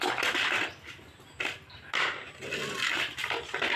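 Irregular short clicks and clattering knocks as food is scooped from a metal pot and plastic pet bowls are handled on a tiled floor while puppies and cats feed.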